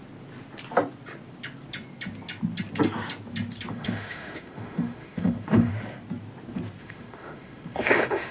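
Close-miked eating by hand: chewing and wet mouth smacks, with fingers gathering and mixing rice and buffalo meat on a steel plate in a run of small clicks and knocks. A short, louder rush of noise comes near the end.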